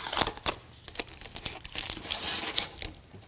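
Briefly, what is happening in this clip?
White plastic tube scraping and rustling as it is drawn out of the spiral track in a RetraxPRO XR tonneau cover's clear plastic canister end, in irregular bursts.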